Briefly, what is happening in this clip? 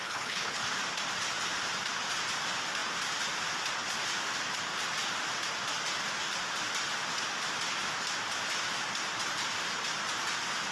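Powerloom running.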